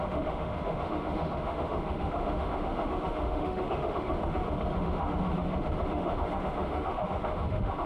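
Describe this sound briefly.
Motorcycle engine of a stationary motorcycle-sidecar tricycle idling steadily.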